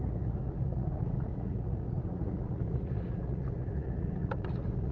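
Steady low rumble of wind buffeting the microphone, with a few small clicks about four and a half seconds in as a soft frog lure is handled and changed.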